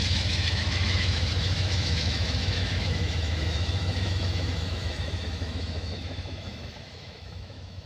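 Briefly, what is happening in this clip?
An Amtrak GE Genesis P42DC diesel locomotive and its passenger cars approach, pass close by and run away.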